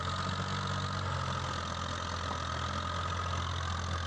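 Massey Ferguson 240's three-cylinder diesel engine running steadily under load as the tractor pulls a fully loaded trolley through soft dirt, with a steady high whine above it.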